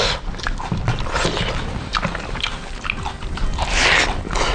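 Close-miked eating sounds: chewing and wet mouth smacks on hand-fed pork curry and rice, many short clicks in a row, with a louder mouth noise about four seconds in.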